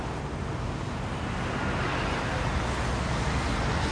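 Steady low rumble of distant traffic, growing slightly louder partway through.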